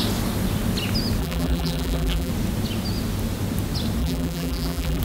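Strawberry halves being set one by one onto whipped cream on a sponge cake: many short, faint, soft taps and squishes over a low steady room hum.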